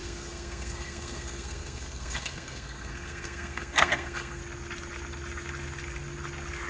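Microwave oven running with a steady hum while an iPhone 6 sparks and burns inside it. One sharp crack about three and a half seconds in, with a fainter one earlier.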